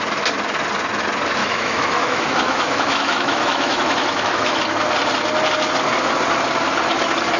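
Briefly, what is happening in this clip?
Small tractor's engine running steadily under load as it pulls a plough through soil.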